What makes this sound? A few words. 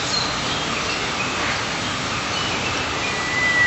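birds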